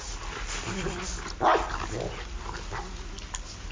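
Muffled whimpering cries from a person gagged with duct tape: two short, sharp ones about a second and a half apart, over a low steady hum.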